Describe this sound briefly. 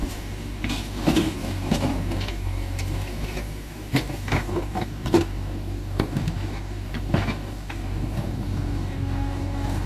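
Diesel engines of a backhoe loader and a farm tractor running steadily, with repeated clattering and thudding of rocks as the backhoe bucket scrapes up stones and dumps them into the tractor's trolley. The impacts come in clusters.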